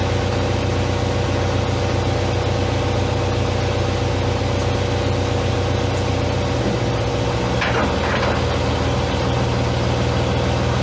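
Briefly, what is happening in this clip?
Fishing boat's engine running steadily with a low hum.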